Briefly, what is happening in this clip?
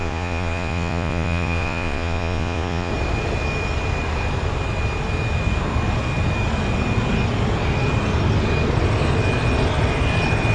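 Airbus A320 jet engines heard from the ground during a go-around.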